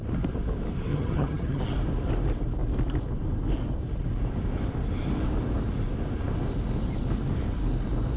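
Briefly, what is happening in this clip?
Wind buffeting the microphone of a camera on a moving bicycle, a steady low rumble of rushing air.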